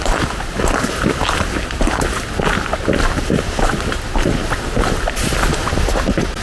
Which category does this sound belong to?
Soundscapes > Nature